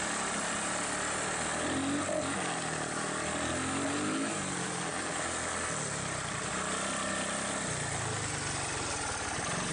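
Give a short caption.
The 1981 Honda ATC185S three-wheeler's single-cylinder four-stroke engine running under way.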